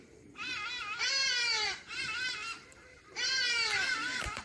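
An animal crying repeatedly: several high, drawn-out calls of about a second each that fall in pitch, with two sharp clicks about four seconds in.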